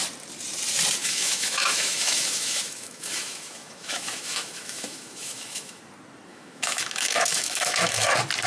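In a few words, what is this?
plastic bag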